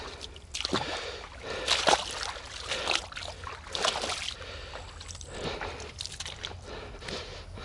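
Water sloshing and splashing in short irregular bursts, about one a second, as a freshly landed wild carp (sazan) is handled in the water.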